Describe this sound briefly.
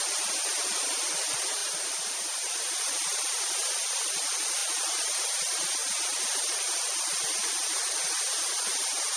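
Waterfall cascading down a steep rock face: a steady, unbroken rush of falling water, mostly high-pitched.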